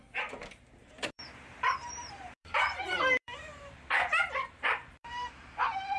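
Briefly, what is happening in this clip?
A Siberian husky making its 'talking' vocalizations: a string of short howl-like calls that slide up and down in pitch, broken by several abrupt cuts.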